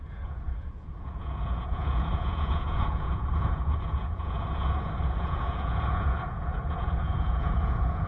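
Bicycle ride heard from a helmet-mounted camera: steady road and wind noise with a deep rumble and a steady mechanical hum, which grow louder about one and a half seconds in as the bike gets under way.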